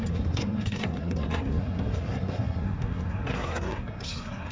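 Steel tow chain clinking and rattling against a snatch block and a steel truck deck as it is handled, in many short irregular clicks, over a steady hum from the tow truck's running engine.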